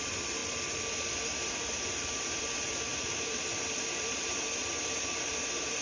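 KitchenAid Heavy Duty stand mixer running steadily at medium speed, its wire whisk beating dairy whip in a steel bowl. The cream is coming up to its stiffest point.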